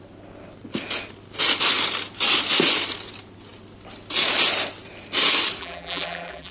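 Plastic bag crinkling in about six short bursts as a kitten pounces into it while chasing a ribbon, starting about half a second in and loudest near the middle.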